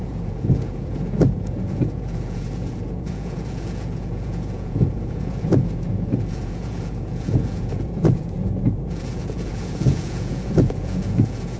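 Steady low hum of a stationary car, heard from inside the cabin, with about a dozen sharp taps of heavy typhoon raindrops striking the car's body and glass at uneven intervals. A hiss of wind and rain grows louder near the end.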